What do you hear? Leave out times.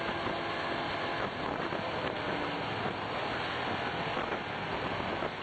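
Hyosung GT250R motorcycle's V-twin engine running steadily under a constant rush of noise, its pitch drifting up and down a little now and then.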